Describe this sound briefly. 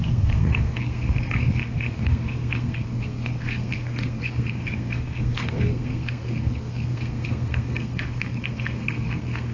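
Lionhead dwarf rabbit chewing hay, a faint run of quick, crisp crunching clicks.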